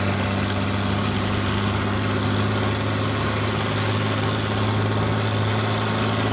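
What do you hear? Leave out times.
John Deere row-crop farm tractor's diesel engine running at a steady low speed, its pitch unchanging, as it comes close with a weight-transfer sled in tow.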